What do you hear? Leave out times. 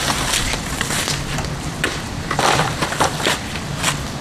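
A coconut husk being split and torn apart on a fixed metal husking blade: irregular fibrous cracks and snaps.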